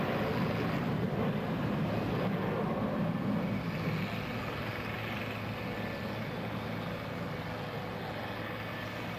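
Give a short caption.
Loud, steady jet roar from the twin General Electric J79 turbojets of an F-4E Phantom II climbing away at go-around power.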